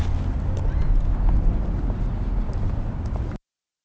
Fort Calgary, Ave SE, Calgary, AB, Canada - Public Art
This is my Village
Tomas Jonsson